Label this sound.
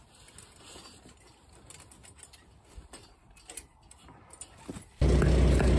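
forklift engine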